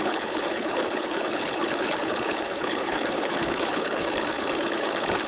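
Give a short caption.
Bernina sewing machine running steadily as it stitches a seam through pieced quilt fabric.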